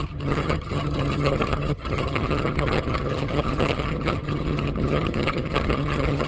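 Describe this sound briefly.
EZGO golf cart driving over rough woodland ground, its motor running steadily, with the pitch rising and falling several times as it speeds up and slows.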